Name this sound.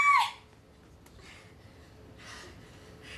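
woman scream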